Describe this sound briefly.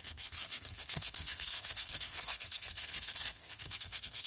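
Sandpaper rubbed by hand on a small steel mouse-trap plate, in fast, even back-and-forth strokes.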